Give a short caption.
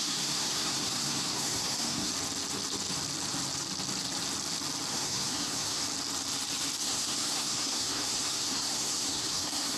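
Masala-coated fish pieces shallow-frying in sesame oil on a heavy black tawa, a steady sizzling hiss of hot oil bubbling around them.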